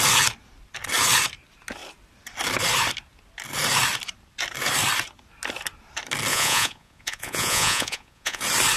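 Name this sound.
chainsaw file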